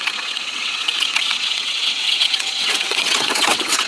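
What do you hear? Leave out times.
A steady high insect drone from the marsh at dusk.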